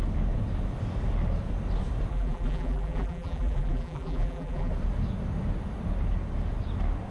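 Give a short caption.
Wind buffeting the microphone of a camera riding along on a moving bicycle: a steady low rumble with road noise under it.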